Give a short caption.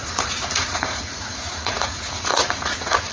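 Paper stickers and a sticker sheet being handled: a scatter of soft crinkles and light taps as a sticker is worked free of its sheet and pressed onto a journal page.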